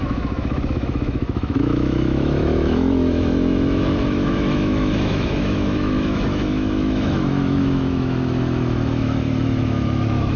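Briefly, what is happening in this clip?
Race quad's engine running hard, its pitch climbing and dropping again and again as the throttle is worked over rough desert ground.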